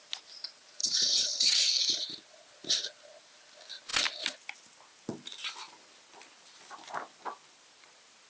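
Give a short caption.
Handling noise: a few sharp knocks and a stretch of rustling as a phone and a sheet of drawing paper are moved about.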